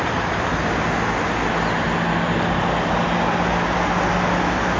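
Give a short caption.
Steady road-traffic noise.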